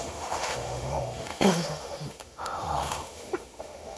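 Dogs play-wrestling, growling low twice, about half a second in and again near three seconds, with a short sharp sound between the growls.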